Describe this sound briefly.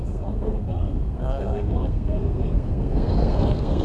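Wind rushing over the camera microphone of a paraglider in flight: a steady low rumble of buffeting air.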